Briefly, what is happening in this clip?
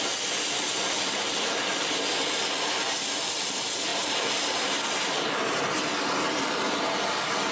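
Gas brazing torch flame hissing steadily against a cracked cast-iron exhaust manifold while it is being brazed with brass rod.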